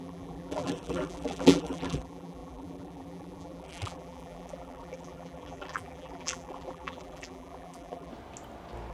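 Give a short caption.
Thin plastic food packaging being handled: a dessert tray unwrapped, its band peeled off and its clear plastic lid opened, giving many sharp crinkles and clicks.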